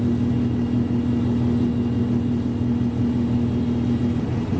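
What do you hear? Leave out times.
Airport apron bus engine running, heard from inside the driver's cab.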